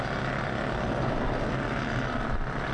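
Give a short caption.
Aircraft engines running: a steady, loud rushing noise with a low rumble underneath and faint steady whining tones.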